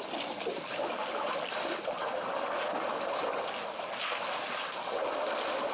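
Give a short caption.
African elephants wading and drinking in a waterhole: water splashing and sloshing around their legs and trunks.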